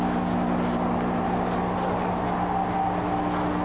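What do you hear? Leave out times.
Steady electric hum of a wastewater treatment system's dosing pump running, with a faint hiss. The pump is dosing septic-tank effluent onto a pumice biofilter.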